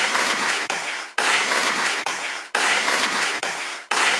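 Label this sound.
applause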